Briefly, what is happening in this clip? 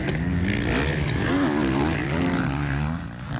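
Motocross dirt bikes riding, their engines revving up and down with the pitch rising and falling, several at once.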